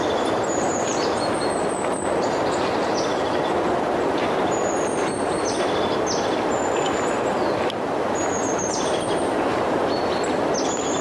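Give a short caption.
A distant train passing with a steady rumble, with many short, high chirps from small birds over it.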